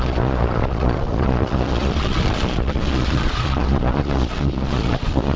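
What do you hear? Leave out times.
Steady wind rushing over the camera's microphone while skiing downhill at speed, with skis scraping over groomed snow underneath.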